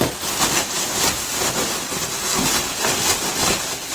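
Plastic grocery bag rustling and crinkling as it is shaken and turned to mix crushed chips, beef jerky, sausage and pickles inside, with uneven crackles every second or so.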